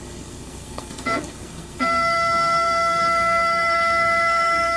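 STEPCRAFT CNC's stepper motors jogging the machine at a constant speed. There is a short whine blip about a second in, then a steady, even whine of several fixed pitches from about two seconds on.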